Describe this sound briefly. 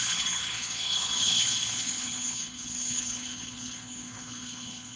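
Align T-Rex 800 radio-controlled helicopter in flight: the whir of its rotor blades with a high steady motor whine.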